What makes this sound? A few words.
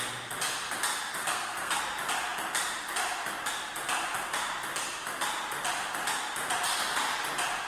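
table tennis ball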